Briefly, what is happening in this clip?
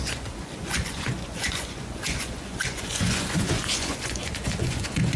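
Kitchen shears trimming refrigerated pie crust dough along the rim of a pie pan: faint, irregular snips and clicks.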